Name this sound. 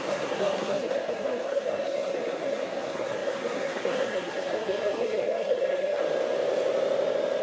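RC truck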